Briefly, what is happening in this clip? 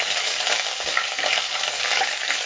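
Mustard seeds popping and crackling in hot coconut oil, frying with curry leaves and dried red chillies, with a spatula stirring them around the pan.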